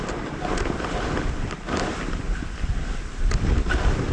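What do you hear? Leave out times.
Wind buffeting the microphone.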